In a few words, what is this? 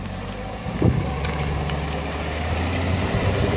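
car engine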